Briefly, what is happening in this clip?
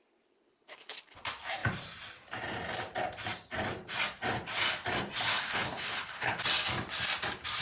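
Self-adhesive vinyl contact paper crackling and rustling as it is unrolled and handled on a countertop.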